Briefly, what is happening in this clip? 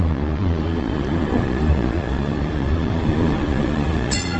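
MBTA Green Line Type 9 light-rail car pulling into an underground station platform, its wheels and motors making a steady low rumble.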